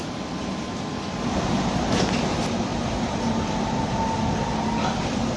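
ČKD Tatra T3 tram under way, heard from inside the passenger saloon: a steady rumble of wheels and running gear on the rails, with a few sharp clicks. The sound gets a little louder about a second in.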